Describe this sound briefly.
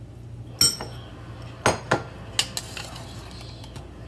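Kitchen utensil clinking against dishes as fruit cocktail is shared out into three dessert dishes: a series of separate sharp clinks, several ringing briefly.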